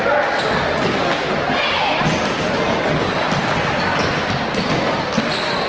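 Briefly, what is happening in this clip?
Basketball game sound in a gymnasium: a steady mix of crowd and player voices, with the ball bouncing on the hardwood court.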